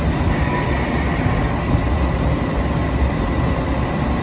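JR West 381 series electric limited express train creeping slowly into the station platform as it comes to a stop: a steady low rumble of the train's running gear and motors.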